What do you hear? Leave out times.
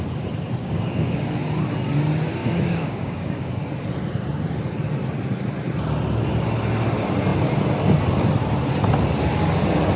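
Road traffic noise.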